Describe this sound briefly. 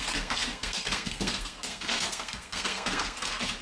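German Shorthaired Pointers scrambling and jumping on a tile floor, claws clicking and skittering in quick runs.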